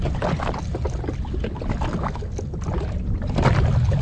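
Wind buffeting the microphone and choppy water slapping against a small personal watercraft's hull at sea, a steady low rumble with scattered small knocks and splashes.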